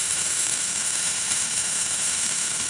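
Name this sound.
MIG welder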